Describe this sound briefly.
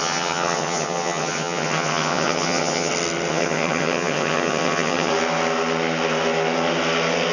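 Speedway motorcycles' single-cylinder engines racing, their pitch rising and falling over and over as the riders rev through the bends and past the camera.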